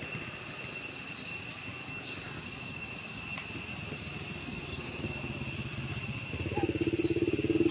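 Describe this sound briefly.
Steady high-pitched insect drone in the forest.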